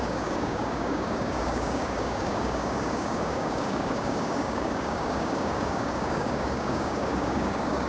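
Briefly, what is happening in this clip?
Shallow mountain stream running over a gravel bed: a steady, even rush of water.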